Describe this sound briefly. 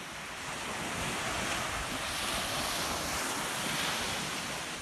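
Small sea waves breaking and washing up a sandy beach.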